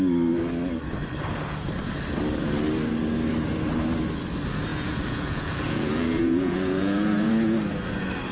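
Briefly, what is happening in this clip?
Fuel-injected two-stroke single of a 2018 KTM 300 TPI dirt bike, heard from the rider's seat, revving up and dropping back again and again as the throttle is worked, about a dozen climbs in pitch with brief dips between.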